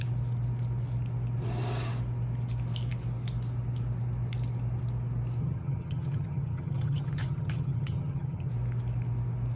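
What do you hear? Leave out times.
Slime being stretched, squeezed and pressed by hand.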